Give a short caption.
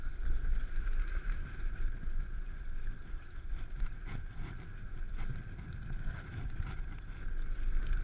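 Mountain bike descending a gravel trail at speed: wind buffeting the microphone over a continuous rumble of tyres on gravel, with scattered knocks and rattles from bumps in the trail.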